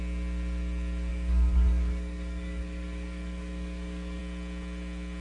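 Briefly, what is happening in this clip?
Steady electrical mains hum on the broadcast audio feed.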